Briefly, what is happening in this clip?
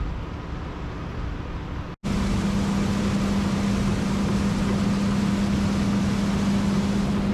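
A John Deere combine harvester and tractor running steadily, as engine and machinery noise.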